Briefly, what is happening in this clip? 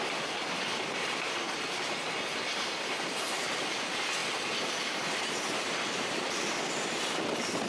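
Freight train passing at speed, its wagons clattering over the rail joints in a long run of rhythmic clicks.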